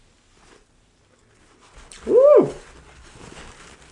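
A woman's hummed "mmm" of enjoyment while chewing a mouthful of sandwich, about two seconds in; it rises and then falls in pitch over about half a second. A brief rustle of paper towel comes near the end.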